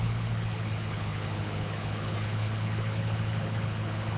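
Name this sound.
engine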